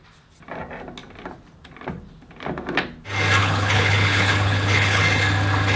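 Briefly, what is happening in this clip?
Metal lathe running and turning a part.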